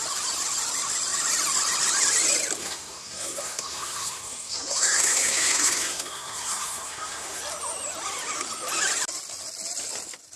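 Electric motors and gear trains of Holmes Hobbies–powered Axial SCX10 radio-controlled crawler trucks whining, the pitch wavering up and down with the throttle. The whine comes in louder spells, about two seconds in and again around five to six seconds in.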